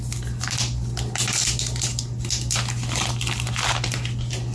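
Foil wrapper of a trading card pack crinkling in irregular, crackly bursts as it is handled.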